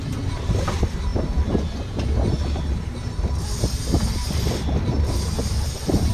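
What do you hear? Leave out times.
Small fishing boat under way on choppy water: a steady low rumble of motor and wind with frequent knocks and rattles as the hull rides the chop.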